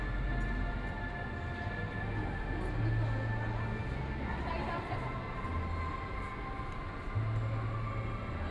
pasio del puerto, Valparaíso, Chile - passage walk, ambience
Valparaiso, passage to the harbour and train station, ambience, short walk
(Sony PCM D50, OKM2)